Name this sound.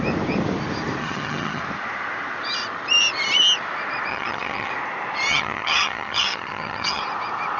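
cygnet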